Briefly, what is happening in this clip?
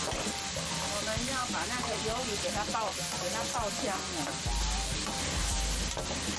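Dried squid and pork sizzling as they are stir-fried in a frying pan over a gas flame, with a spatula scraping and knocking in the pan.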